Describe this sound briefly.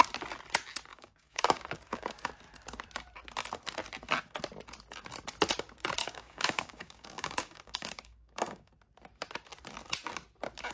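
Inflated latex modelling balloons rubbing and squeaking under the fingers as they are twisted and tucked into shape. The sound comes as many short, irregular scrapes.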